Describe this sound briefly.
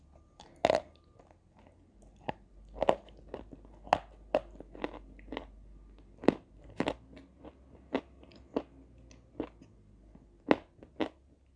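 Biting and chewing chunks of white chalk dipped in red clay paste.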